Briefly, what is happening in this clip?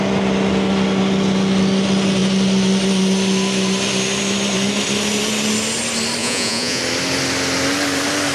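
Dodge Ram super stock diesel pulling truck running at full throttle under load with a heavy, steady engine note. A high turbocharger whine climbs steadily in pitch for most of the pull.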